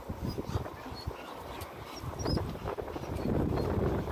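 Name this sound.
animal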